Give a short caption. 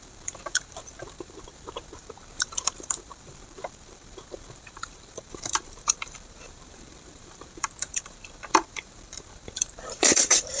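A person eating fish and rice by hand, chewing close to a clip-on microphone: scattered soft mouth clicks and crunches.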